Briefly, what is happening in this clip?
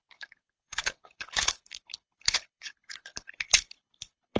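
Hard plastic toy train handled up close: clicks, scrapes and rattles as its body shell is worked off the battery-powered motor chassis, with a few sharp snaps.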